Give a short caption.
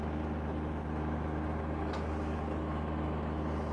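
Kubota BX2680 sub-compact tractor's three-cylinder diesel engine running at a steady speed, with its rear-mounted snow blower running, clearing light, fluffy snow.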